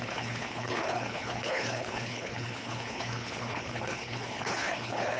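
Thick cream sauce bubbling in a pan as it is stirred with a plastic spoon, with a few soft clicks of the spoon against the pan. A low hum pulsing about twice a second runs underneath.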